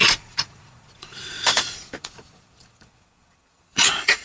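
Small metal hardware being handled: a spanner, nuts and washers clicking and clinking against the steel threaded rod of a 3D-printer frame. There are a couple of sharp clicks at the start, a short rustle, and a quick run of clicks near the end.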